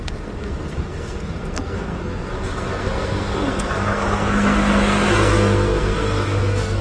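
A road vehicle passing on the street: its engine and tyre noise swell to a peak about five and a half seconds in and then fade, over a steady low traffic hum.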